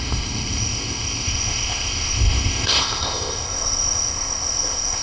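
Steady high-pitched drone of rainforest insects, one thin unbroken tone over a faint hiss, with a single sharp snap about three seconds in.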